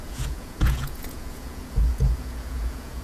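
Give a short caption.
Small clicks and soft knocks from handling a miniature 1:7 scale AKM model and fitting its small metal parts back together, over low handling noise; several separate knocks.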